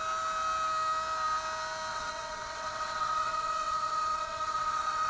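Football commentator's drawn-out Brazilian "goool" cry: one long shouted vowel held at a steady high pitch, sagging slightly toward the end.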